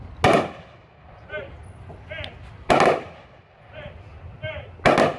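Three-volley rifle salute of military funeral honors: the firing party fires three volleys, each one sharp crack followed by a short echo, a little over two seconds apart.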